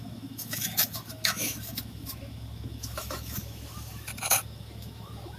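Wood fire in a biomass wood-gas cook stove crackling: two short runs of sharp pops, the first about half a second in and the second about three seconds in, over a faint steady low hum.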